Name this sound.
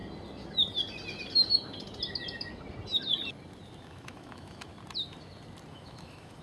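bird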